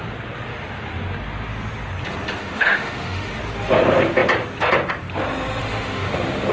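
A car carrier truck's engine running steadily, with a few sharp metal clanks and a short rattle about halfway through.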